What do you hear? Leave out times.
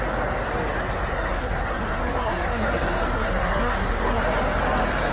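A Scania truck pulling a trailer drives slowly past at close range.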